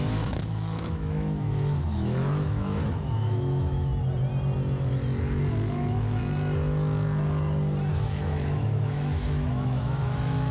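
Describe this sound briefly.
Car engine revving hard at high rpm during a burnout, its pitch rising and falling as the throttle works, over the rushing noise of spinning tyres.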